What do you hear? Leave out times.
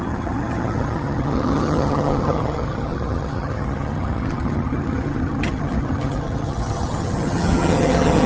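Motor vehicles going past on a road, with engine hum and tyre noise.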